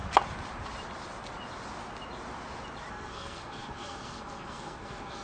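Outdoor background with a steady low hiss and scattered faint bird chirps, broken by one sharp click about half a second in.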